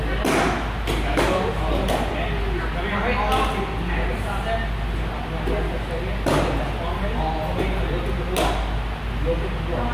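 Children's kicks and strikes smacking a hand-held martial-arts target: about eight sharp hits at uneven intervals, with children's voices in the background.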